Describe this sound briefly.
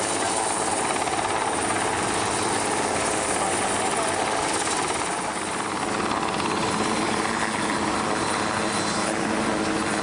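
Helicopter hovering, its rotor and turbine engine running steadily and loudly.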